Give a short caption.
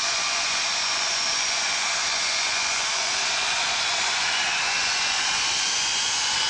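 Jet engines of a four-engined jet airliner running on the runway.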